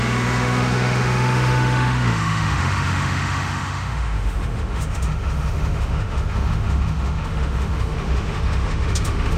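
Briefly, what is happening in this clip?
GMC Toro-Flow DH478 diesel engine running through 3-inch straight exhaust pipes while the truck drives.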